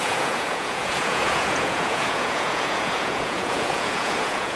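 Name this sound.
ocean waves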